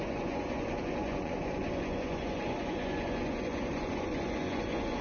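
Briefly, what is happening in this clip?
Heavy truck engine running steadily as the truck crawls along behind the herd, an even drone with no breaks.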